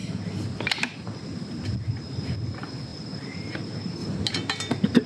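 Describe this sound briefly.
Metal clicks and clacks of a folding camp shovel being handled and worked open, with a steady high-pitched insect call behind.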